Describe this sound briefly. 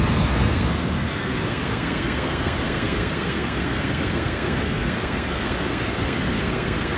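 Waterfall in flood after heavy rain: a continuous heavy rush of muddy floodwater pouring down rock cascades.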